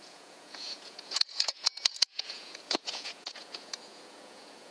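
A rapid, irregular run of sharp light clicks and rattles lasting about two seconds, starting about one and a half seconds in, over a faint steady hiss.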